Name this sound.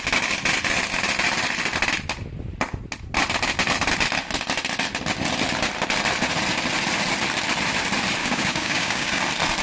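firecrackers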